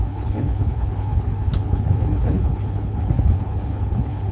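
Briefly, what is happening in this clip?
Steady low hum and rumble of background noise, with a few small clicks that fit handling the microwave's wiring and parts.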